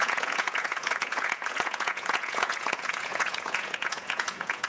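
Audience applauding: dense, loud clapping from many hands, thinning out near the end.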